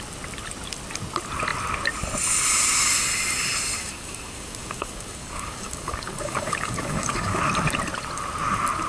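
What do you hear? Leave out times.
Scuba diver breathing through a regulator underwater.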